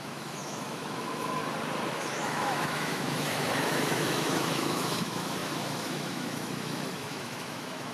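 Steady outdoor rushing noise that swells to a peak around four seconds in and eases a little just after five seconds, with two faint short chirps in the first half.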